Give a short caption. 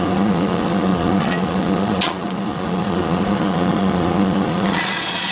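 Excavator's diesel engine running with a steady low hum, heard from inside the cab.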